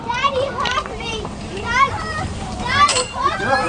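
Children's voices, several at a time, chattering and calling out while they play.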